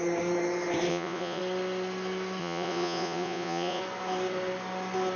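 Handheld immersion blender running steadily, its motor humming at one even pitch as the blades purée cooked carrots in a pot of soup.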